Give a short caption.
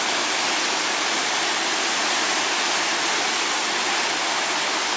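Heavy ocean surf.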